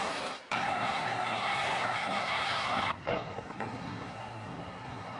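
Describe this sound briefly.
Combat field audio.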